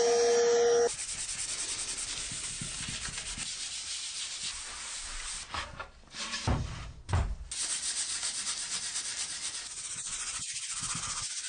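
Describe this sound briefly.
Cloth pad rubbed back and forth on wood, working oil into the grain, heard in several short stretches.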